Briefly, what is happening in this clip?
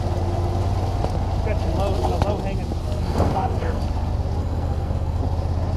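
Gator utility vehicle's engine running steadily as it drives slowly along a rough woodland trail, heard from the seat, with a few sharp clicks and knocks from the ride.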